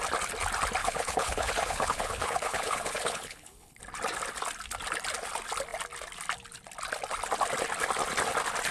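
A hand scrubbing a toy tiger in a tub of sudsy water: continuous sloshing and splashing, with a short lull a little before halfway.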